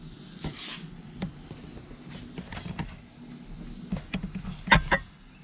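Scattered light clicks and knocks over a faint low hum, with a sharp double click about four and a half seconds in.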